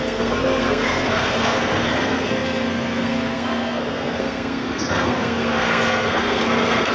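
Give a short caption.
Volvo tracked excavator's diesel engine running steadily under working load, while its attachment scrapes and crunches through demolition rubble, with a few sharp knocks of concrete and metal.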